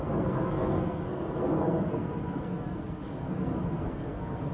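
Boeing 737-300 jet's CFM56-3 turbofan engines running at taxi power as the aircraft lines up on the runway: a steady low rumble with a faint steady whine.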